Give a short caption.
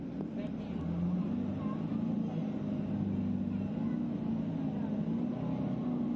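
City bus heard from inside the cabin: engine and road noise.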